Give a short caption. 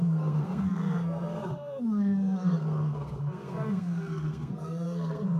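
Lion roaring.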